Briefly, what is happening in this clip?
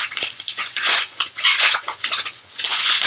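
Thin blue wrapping paper crinkling and rustling in a string of irregular bursts as it is pulled open by hand.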